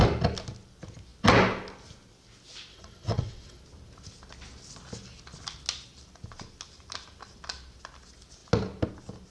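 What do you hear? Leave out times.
Plastic gearbox parts of a cordless drill being handled and fitted together by hand: scattered clicks and knocks of hard plastic.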